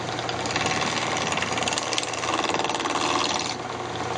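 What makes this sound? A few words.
wood lathe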